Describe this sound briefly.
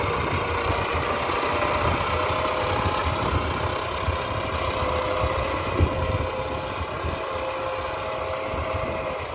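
Massey Ferguson 385's four-cylinder diesel engine running steadily under load, in first gear, as the tractor drags a suhaga (planker) across ploughed soil.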